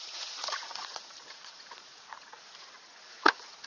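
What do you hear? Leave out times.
Shallow muddy water sloshing and splashing as a person wades and gropes through it by hand, with small wet ticks and squelches throughout.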